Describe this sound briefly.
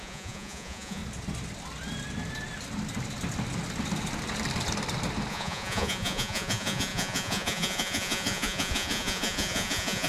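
Pinfari ZL42 roller coaster train rumbling along its steel track.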